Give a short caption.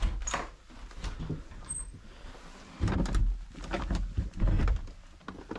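Climbing gear being handled: rustling, scraping, clicks and knocks.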